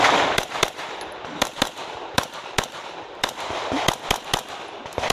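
Pistol fire from a SIG P320 fitted with a Grey Guns Lockwood slide: about a dozen shots, mostly in quick pairs a fraction of a second apart with short pauses between pairs.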